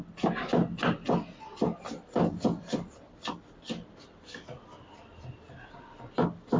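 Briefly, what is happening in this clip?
Knife chopping through a pile of minced red onion on a plastic cutting board.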